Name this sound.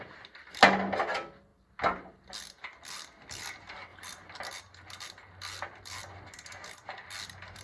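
ratchet wrench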